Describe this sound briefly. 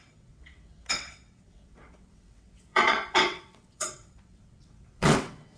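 Microwave oven being worked: several sharp clacks of the door and handling.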